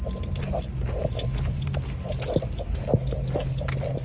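Handling noise from a phone carried while walking: a steady low rumble with irregular rubbing and small taps, and two sharp knocks about two and a half and three seconds in.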